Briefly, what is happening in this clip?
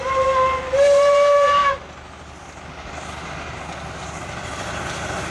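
Steam train approaching and passing.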